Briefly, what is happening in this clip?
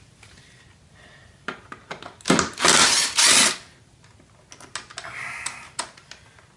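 Hand tools and metal footpeg parts clicking and clattering as a StegPegz footpeg extension is fitted to a dirt bike.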